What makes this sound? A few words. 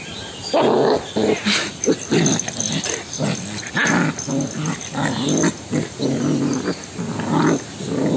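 puppy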